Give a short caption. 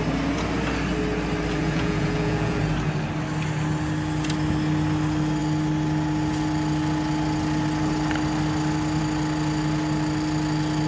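An engine idling steadily, a constant hum.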